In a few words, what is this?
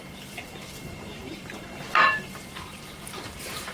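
mug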